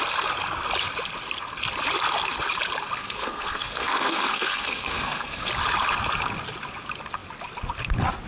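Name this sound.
water splashing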